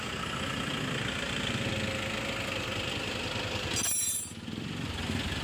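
A small engine idling steadily, with a fine low pulsing. About three and a half seconds in there is one brief, loud metallic clatter.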